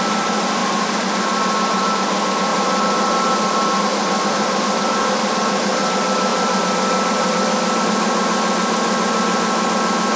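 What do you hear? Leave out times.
KBA Comet web offset printing press running at speed.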